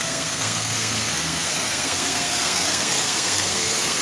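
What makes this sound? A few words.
waterfall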